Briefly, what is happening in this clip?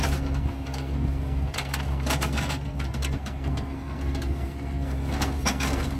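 Mini excavator's diesel engine running steadily under load as the bucket digs and scoops wet, heavy mud, with frequent irregular knocks and clanks from the bucket and arm.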